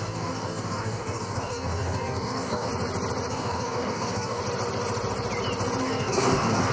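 Small single-cylinder engine of a Hero Maestro scooter running steadily as it is ridden along, with a few short high chirps near the end.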